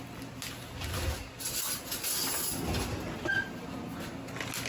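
Plastic bag of crumbled cotija cheese rustling faintly as it is handled and tipped, with a few light clicks.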